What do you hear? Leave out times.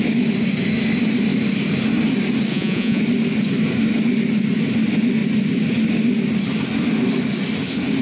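SBB Giruno (Stadler SMILE) electric multiple unit in double traction passing close by.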